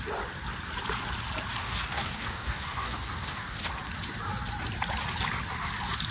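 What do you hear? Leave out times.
Dogs splashing about in water, with faint trickling and splashing over a steady low rumble.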